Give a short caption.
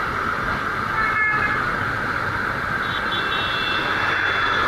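Vehicle horns honking in city traffic over steady road and wind noise from a moving motorcycle.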